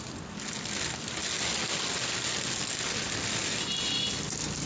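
Dry pancit canton noodles crackling and crunching as they are pressed down into simmering soy-sauce broth in a wok, over a steady hiss of the bubbling liquid that grows louder about one and a half seconds in.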